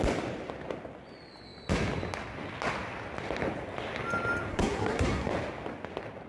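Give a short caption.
Fireworks and firecrackers going off: sharp bangs at irregular intervals throughout, often several in quick succession.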